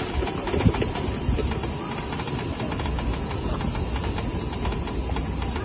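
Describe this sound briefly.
Outdoor ambience: a steady high-pitched insect drone over an uneven low rumble.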